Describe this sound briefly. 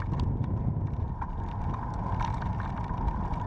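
Riding noise from a camera mounted on a moving bicycle: wind rumbling on the microphone, mixed with many small rattling clicks and a steady high hum.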